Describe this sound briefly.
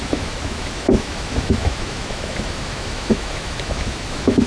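Irregular dull knocks and taps heard underwater through a GoPro housing inside a pinfish trap.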